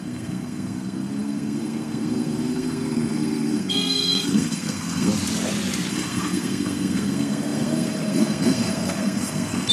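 Several motorcycle engines running as the bikes ride off slowly along a gravel driveway, engine pitch wavering and rising as they pull away. A horn sounds briefly about three and a half seconds in, and a loud horn blast starts near the end as a motorcycle passes close by.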